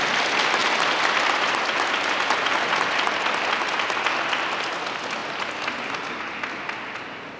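Audience applause in an ice rink, dense clapping for a skater's finished program that gradually dies down toward the end.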